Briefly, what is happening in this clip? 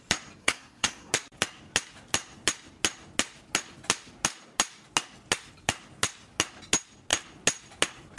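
Hammer blows forging a red-hot steel cleaver blade on a round steel post anvil.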